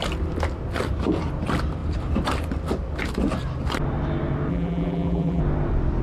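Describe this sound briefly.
Hand kneading soft bread dough in a plastic bowl: irregular slaps and knocks as the fist presses and folds the dough against the bowl.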